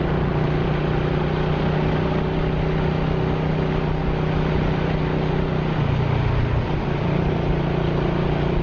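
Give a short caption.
Motorcycle engine running steadily under heavy wind noise on the rider's microphone while riding in traffic. The engine note shifts to a new pitch a few times.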